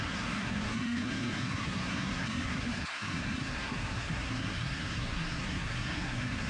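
Cessna Citation X's Rolls-Royce AE 3007 turbofans spooling up to takeoff power at the start of the takeoff roll, heard inside the cockpit: a steady rushing noise with a tone that rises in pitch over the first two seconds. The sound drops out briefly about three seconds in.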